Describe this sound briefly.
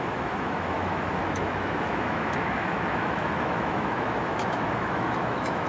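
Steady outdoor traffic noise, with a few faint clicks and taps from a metal transfer handle being fitted into the car door's latch striker.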